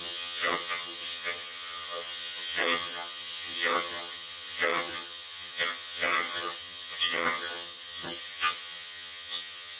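Chana dal, bottle gourd and spice masala sizzling as they fry in an open pressure cooker. A metal spoon scrapes and knocks against the pot about once a second as it stirs, while the masala is being sautéed until cooked through. Near the end the stirring stops and the sizzle drops.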